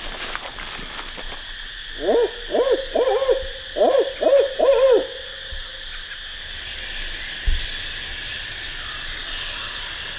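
Owl hooting: a quick run of about seven rising-and-falling hoots lasting some three seconds, starting about two seconds in, over a steady high-pitched background drone.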